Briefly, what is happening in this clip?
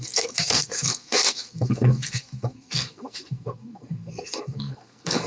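Plastic shrink wrap being torn and crinkled off a cardboard trading-card box.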